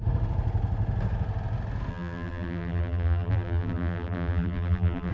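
A motorcycle riding along a road: the engine running steadily under heavy wind rush on the camera microphone, cutting in suddenly just after the start.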